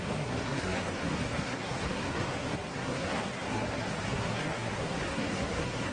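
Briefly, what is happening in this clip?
Iguazu Falls pouring.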